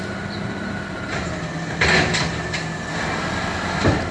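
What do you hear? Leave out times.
Automated side-loader garbage truck working the street, heard through window glass: its diesel engine runs steadily under a whine that rises and falls.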